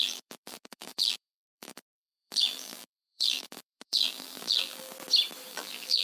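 A small bird chirping repeatedly: about eight short chirps that fall in pitch, roughly one a second.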